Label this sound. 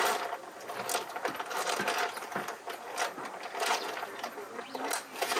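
cat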